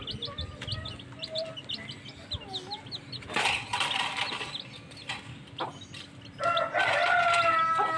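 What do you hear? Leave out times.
A hen and her chicks foraging.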